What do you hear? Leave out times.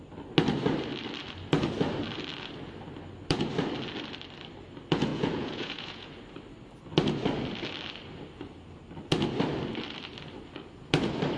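Aerial fireworks going off in a steady run.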